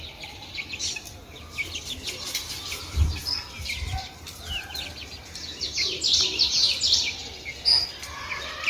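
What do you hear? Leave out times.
Small birds chirping in many short, high chirps, coming and going in clusters.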